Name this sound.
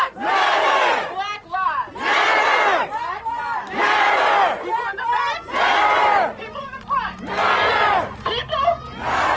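crowd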